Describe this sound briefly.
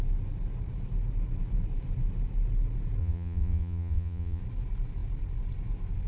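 Steady engine and road rumble inside a moving car's cabin.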